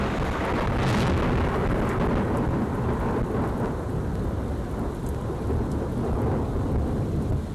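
Thunder rumbling in a thunderstorm, coming in loud all at once and keeping on without a break, with rain falling.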